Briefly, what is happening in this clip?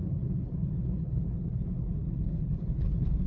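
Steady low rumble of a moving car's road and engine noise heard inside the cabin, with a few faint clicks.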